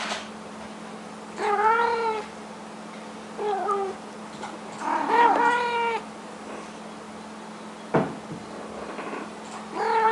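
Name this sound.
cat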